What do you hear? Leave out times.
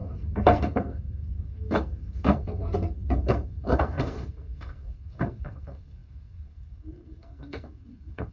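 Scattered knocks, clicks and rustles of a child mannequin being handled, fitted together and dressed.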